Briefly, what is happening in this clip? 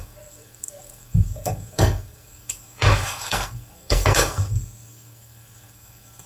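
Metal ladle clinking and knocking against a stainless steel pot while strawberry jam is ladled out into glass jars: about a dozen sharp knocks at irregular intervals.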